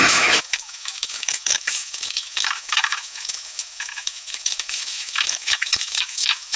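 Handling noise as a lifting strap is fed under a large rock on a concrete floor: a short rustle at the start, then scattered, irregular small clicks and scrapes.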